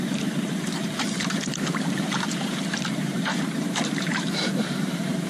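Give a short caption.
A small outrigger boat's engine running steadily. Scattered sharp clicks and knocks sound over it.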